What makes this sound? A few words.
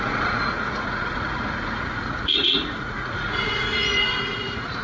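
vehicle horn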